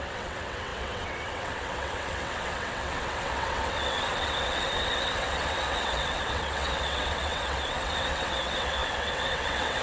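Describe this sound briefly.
Steady road and wind noise from a vehicle travelling along a street, with a low rumble underneath.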